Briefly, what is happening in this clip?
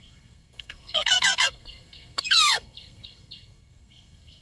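Rose-ringed parakeets (Indian ringneck parrots) giving loud, high-pitched calls in short bursts, about six in all, some in quick pairs. Fainter runs of rapid ticking notes sound between the calls.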